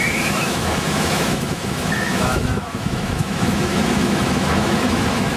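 Strong hurricane wind blowing through trees and buffeting the microphone, a steady loud rush of noise.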